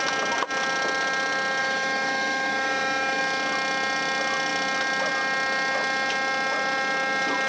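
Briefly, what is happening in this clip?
Cockpit voice recorder audio from a Boeing 737-800 that has just overrun the runway.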